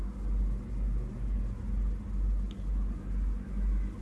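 A deep low rumble that swells and fades in a steady rhythm, about every two-thirds of a second, under faint steady hums, with one faint click near the middle.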